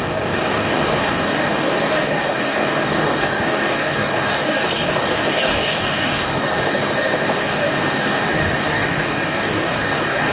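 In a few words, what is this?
aircraft engine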